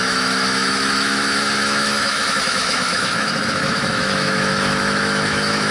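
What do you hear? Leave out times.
Lambretta SX200 scooter's two-stroke single-cylinder engine running under way over a steady hiss.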